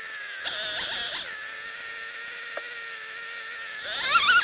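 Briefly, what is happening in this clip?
Chainsaw idling steadily.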